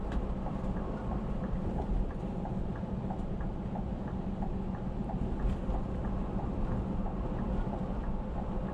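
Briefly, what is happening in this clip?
Steady engine drone and road noise heard inside a moving bus's cabin at speed.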